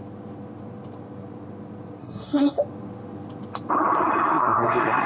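A few computer mouse clicks over a faint room hum. About four seconds in, a steady, noisy hiss starts as the low-quality phone video begins playing.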